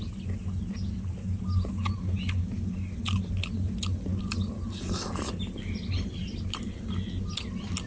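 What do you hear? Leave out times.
A person chewing and biting into deep-fried chicken drumsticks, close to the microphone, with many short wet clicks of chewing over a steady low hum.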